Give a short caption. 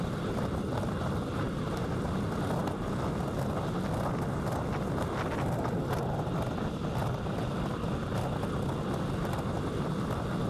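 Steady wind rush buffeting the microphone of a bike-mounted camera while cycling at speed on a paved road.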